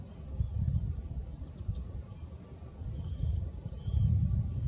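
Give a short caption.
Steady, high-pitched chorus of marsh insects, continuous throughout.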